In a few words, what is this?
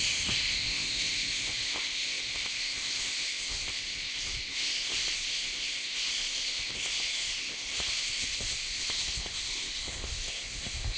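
outdoor hiss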